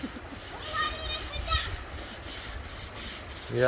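Wind rumbling on the microphone, with a child's high voice calling out briefly about a second in.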